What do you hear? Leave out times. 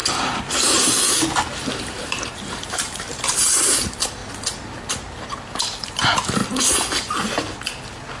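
Close-miked eating sounds: wet chewing, biting and lip smacking on soft braised meat, with short sticky crackles as the meat is torn apart by gloved hands.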